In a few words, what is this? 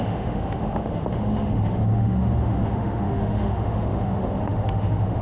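traffic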